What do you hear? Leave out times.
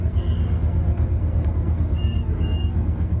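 Diesel train engine heard from inside the carriage as the train pulls away from the station.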